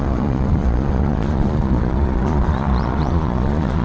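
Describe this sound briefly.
Road traffic rumbling steadily from vehicles on the road.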